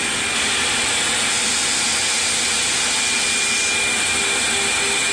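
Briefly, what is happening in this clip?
Builders Automation 5-axis CNC stair router's spindle running and routing a wooden stair board: a steady, loud whine over the rush of cutting and dust extraction.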